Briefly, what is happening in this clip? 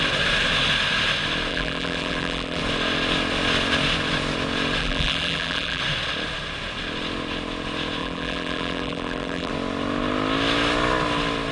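Dirt bike engine running under way on a gravel trail. Its pitch rises and falls with the throttle and gear changes.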